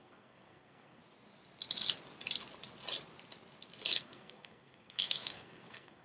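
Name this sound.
onion skin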